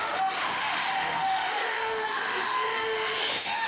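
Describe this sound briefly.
Basketball game noise in a gymnasium: a crowd of spectators talking and calling out, a basketball bouncing and sneakers squeaking on the hardwood court.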